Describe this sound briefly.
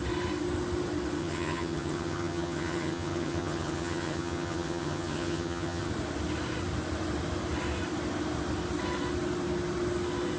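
FMT CNC router line boring a row of holes in a plywood closet panel: the spindle's steady hum over the rush of the dust collection.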